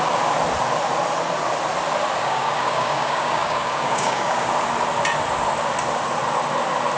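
Gas-fired glory hole (glassblowing reheating furnace) burner and blower running with a steady rushing noise. A few faint high clinks come in midway.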